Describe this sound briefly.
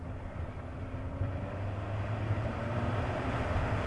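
1999 Kawasaki ZX-9R's inline-four engine running under way, mixed with wind rushing past the camera.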